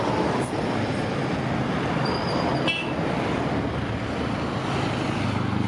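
Road traffic noise: a steady rush of engines and tyres from passing cars and motorcycles. A short high-pitched beep sounds about two seconds in, and a low engine hum comes up near the end as a vehicle draws close.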